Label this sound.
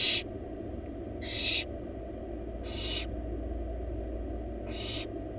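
barn owl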